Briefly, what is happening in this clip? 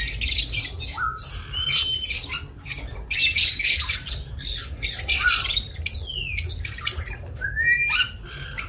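A flock of small caged parrots chattering and chirping continuously.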